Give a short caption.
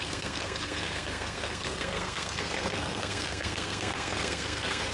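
Almond-flour-coated lemon sole fillets frying in hot olive oil and butter in a frying pan.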